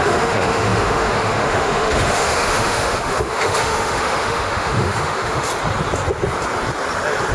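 Wind buffeting the camera microphone: an uneven, gusty rumble with hiss above it.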